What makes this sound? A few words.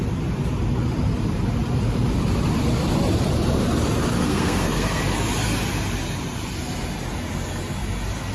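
bus engine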